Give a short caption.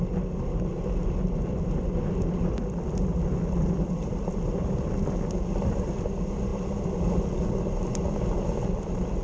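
Steady wind buffeting a bicycle-mounted microphone at road-cycling speed, with tyres hissing on a wet road.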